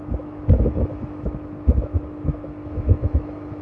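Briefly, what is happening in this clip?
A steady low electrical hum at one pitch.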